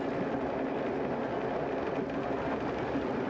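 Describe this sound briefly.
Class 115 diesel multiple unit running at speed: a steady drone of its diesel engines mixed with the rumble of wheels on the rails.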